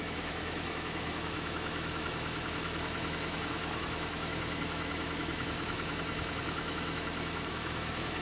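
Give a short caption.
Steady mechanical hum of an idling motor, with scattered light clicks and rattles.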